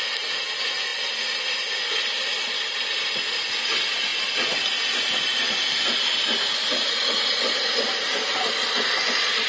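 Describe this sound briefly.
SECR P class 0-6-0 tank engine No. 323 'Bluebell' approaching slowly, with a steady hiss of escaping steam that grows louder as it nears.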